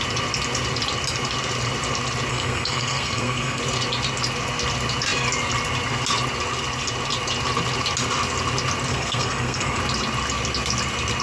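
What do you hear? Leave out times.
Sliced sweet potatoes deep-frying in hot oil in a metal pan.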